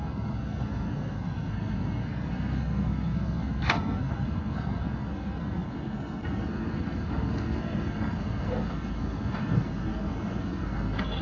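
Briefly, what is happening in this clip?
Diesel engine of a JCB 3DX backhoe loader running steadily as it digs sludge from a river channel, with a few sharp knocks of the working machine.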